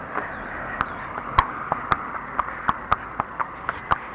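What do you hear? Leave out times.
A small car passes close by at low speed.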